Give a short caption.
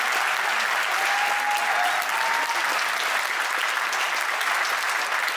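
Audience applauding.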